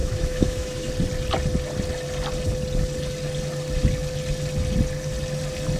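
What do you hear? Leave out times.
Water lapping against the hull of a fishing boat, with an uneven low rumble.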